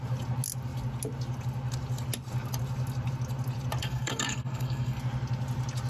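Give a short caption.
Scattered metallic clicks and scrapes of a ratchet and socket loosening a 10 mm bolt on an engine coolant pipe, over a steady low hum.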